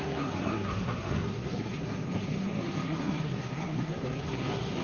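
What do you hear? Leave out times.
Water spilling from a small waterfall spout into a koi pond, a steady trickling splash.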